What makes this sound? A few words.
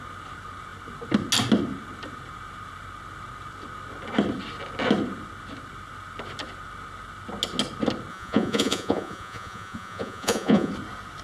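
bar clamp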